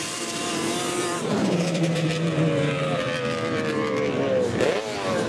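Racing ATV engine at full throttle on a sand drag run. Its pitch climbs sharply about one and a half seconds in, sags slowly, then dips and climbs again near the end.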